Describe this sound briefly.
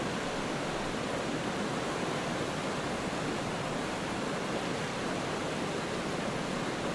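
Waterfall: a steady, even rush of falling water.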